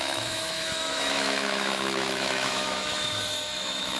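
Radio-controlled helicopter flying 3D aerobatics: its rotor and drive give a steady buzzing hum with a thin high whine, the pitch shifting a little as it manoeuvres.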